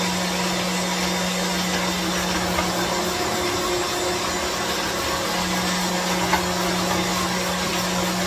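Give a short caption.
Electric stand mixer running a rotating-drum shredder attachment as zucchini is pushed through it: a steady motor hum with a few small knocks.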